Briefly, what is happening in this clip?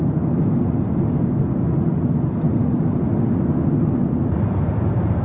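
Cabin noise of a Boeing 737 airliner: a steady, loud rumble of engines and rushing air, with a few faint clicks.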